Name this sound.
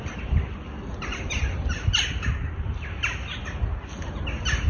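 birds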